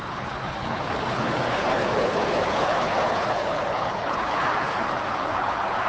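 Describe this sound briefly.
Heavy lorries, among them Scania tractor units, driving past with diesel engine and tyre noise over steady road traffic.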